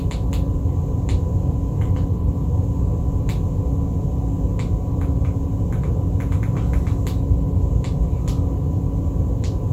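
Room tone: a steady low hum with a faint constant tone running through it, and scattered light clicks every second or so.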